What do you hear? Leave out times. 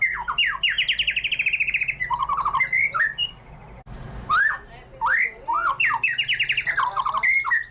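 White-rumped shama (murai batu) singing loudly: a rapid, varied run of whistled notes, sliding phrases, chirps and fast trills.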